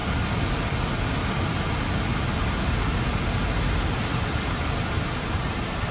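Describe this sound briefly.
Steady road noise inside a moving car's cabin: a low rumble of tyres and engine with a faint hiss of air, unchanging throughout.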